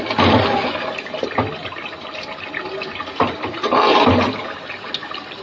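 Beef karahi gravy bubbling and sizzling in oil in an aluminium pot during the bhuna (frying-down) stage, with scattered clicks and a few louder scraping bursts from the metal ladle stirring against the pot, the loudest near the start and about four seconds in.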